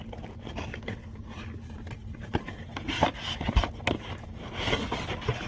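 Cardboard product box being handled and opened, with scattered taps and rustles of cardboard and plastic wrapping as the contents are pulled out.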